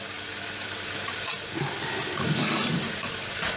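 A few small clicks and a short scrape of a screwdriver blade prying a Rover 14CUX ECU's chip out of its socket, over a steady hiss.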